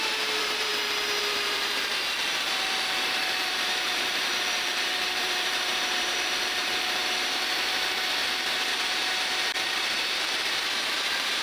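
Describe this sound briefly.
Electric die grinder with a pink mounted stone whining steadily as it grinds the surface of a steel arbor turning in the lathe, with a continuous grinding hiss.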